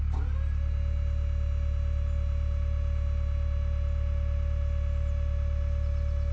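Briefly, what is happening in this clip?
A large engine running steadily with a heavy low rumble.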